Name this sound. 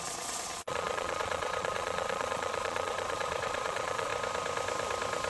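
street-cleaning truck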